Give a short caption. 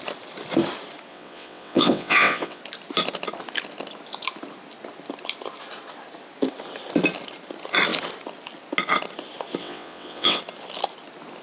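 Close-up sounds of a person eating and drinking: chewing and mouth noises with scattered clicks and knocks of things being handled.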